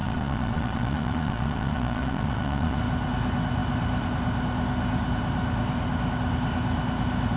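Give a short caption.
Fire engine's diesel engine running steadily at a constant speed.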